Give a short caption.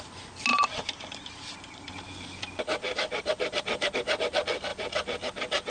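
Small multi-tool saw blade cutting through green bamboo in runs of quick back-and-forth strokes, with short pauses between runs.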